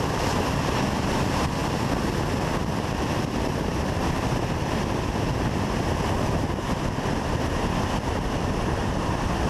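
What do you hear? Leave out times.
Motorcycle riding at a steady pace, its engine running under a constant rush of wind on the microphone.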